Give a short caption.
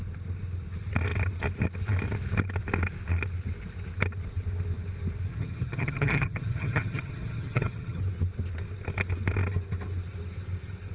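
A Jeep Cherokee XJ crawling along a rough trail, heard from beneath the vehicle: a steady low engine and drivetrain drone with frequent knocks and clatter from the tyres and running gear working over sticks and stones.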